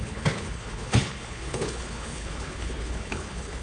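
Footsteps in flip-flops going down wooden stairs: three sharp steps about two-thirds of a second apart in the first two seconds, the second the loudest, then only faint taps.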